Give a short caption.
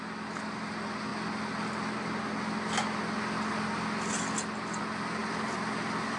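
A diesel engine idling steadily.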